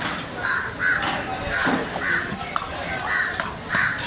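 Crows cawing over and over, two or three calls a second. A few sharp knocks come from a heavy knife chopping tuna on a wooden block, the clearest near the end.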